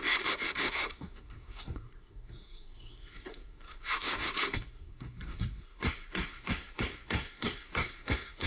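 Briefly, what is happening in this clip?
Bamboo being cut by hand.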